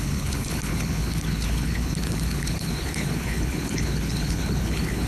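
Small twig campfire crackling, with scattered sharp pops over a low steady outdoor rumble.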